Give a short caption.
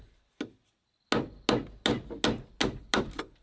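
Wood being hammered.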